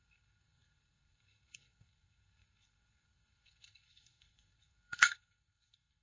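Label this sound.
folding knife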